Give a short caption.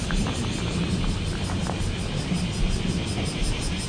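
Insects chirring in trees.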